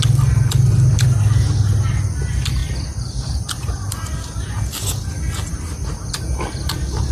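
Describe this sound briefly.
Evening garden ambience: insects chirring steadily, with scattered sharp clicks.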